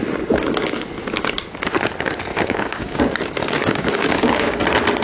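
A small clear plastic bag crinkling as it is handled and worked open by hand: a dense, irregular run of crackles.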